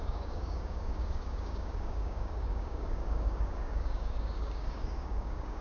Kasteelheuvel, Bronkhorst, Netherlands - Kasteelheuvel, Bronkhorst
Birds, road and river traffic in distance.
Soundfield Microphone, Stereo decode.